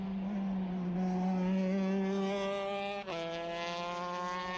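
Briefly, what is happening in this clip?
Shifter kart's stock Honda CR125 two-stroke motocross engine running at full throttle and climbing in pitch through long pulls.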